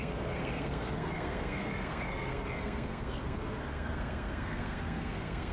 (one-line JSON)
{"title": "Downtown, Le Havre, France - Place de l'hötel de ville le havre", "date": "2014-03-02 18:00:00", "latitude": "49.49", "longitude": "0.11", "altitude": "9", "timezone": "Europe/Paris"}